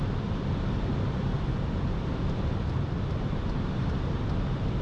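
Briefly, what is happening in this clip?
Steady cabin noise of a 2021 Seat Ibiza 1.0 MPI, its three-cylinder petrol engine running under load while the car slowly gains speed at about 160–175 km/h, with wind and tyre noise over it.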